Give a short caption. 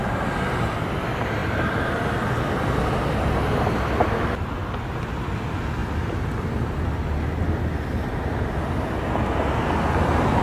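Cars driving slowly past on a street.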